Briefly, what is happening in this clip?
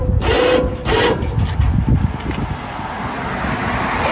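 Tie-down strap tightened by hand.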